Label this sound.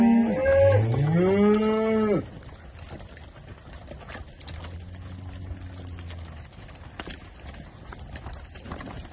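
cattle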